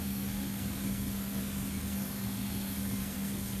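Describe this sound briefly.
Rongpeng R802 gravity-feed spray gun hissing steadily as compressed air atomises car paint, over a strong steady low hum.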